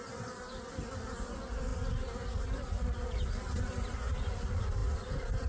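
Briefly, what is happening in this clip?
Steady insect buzzing over a low, uneven rumble.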